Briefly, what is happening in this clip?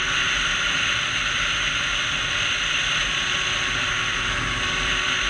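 Two-stroke engine of a Sherco 50 moped tuned with a 75 cc MVT big-bore kit and MVT expansion pipe, ridden hard at speed.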